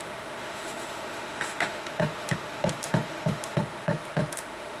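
A rubber stamp being tapped again and again onto a Jet Black StazOn ink pad to ink it: about a dozen sharp taps, a few a second, over about three seconds starting one and a half seconds in.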